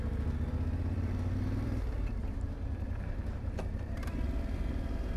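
Adventure motorcycle engine running as it rides along a gravel road. The engine note rises for about two seconds, then drops and settles into a steady hum.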